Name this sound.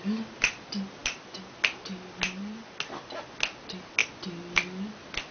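finger snapping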